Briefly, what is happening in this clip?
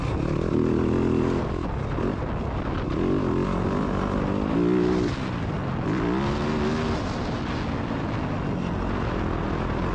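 Dirt bike engine under load, its pitch rising and falling again and again as the throttle is worked and gears change, over a steady rushing noise.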